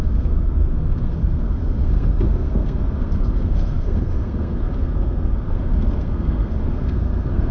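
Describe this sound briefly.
Steady low rumble of a car driving slowly, heard from inside the cabin, with faint clicks and rattles scattered through.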